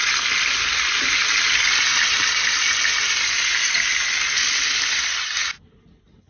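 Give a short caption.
Masala-marinated chicken drumsticks sizzling steadily as they shallow-fry in hot oil in a frying pan.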